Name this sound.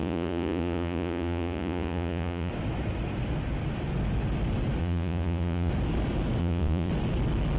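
car wash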